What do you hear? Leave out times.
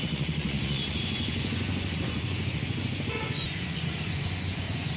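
Egg omelette sizzling in oil on a flat steel griddle, over a steady low rumble of motor traffic, with a few sharp clicks of utensils on the griddle.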